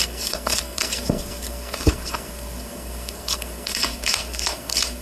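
A tarot deck being shuffled and cut by hand: a run of irregular soft card clicks and flicks, with a couple of louder snaps about one and two seconds in and a quick cluster near the four-second mark.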